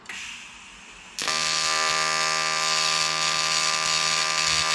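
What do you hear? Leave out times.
AC TIG welding arc on aluminium, tack-welding a mounting tab in place.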